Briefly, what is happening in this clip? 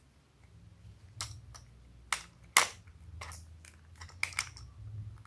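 Hard plastic toy container handled and twisted apart by hand: scattered sharp plastic clicks and taps.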